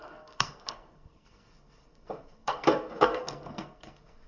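A gas stove burner being lit with a long lighter and its knob turned: several sharp clicks with short bursts of hissing and rattling.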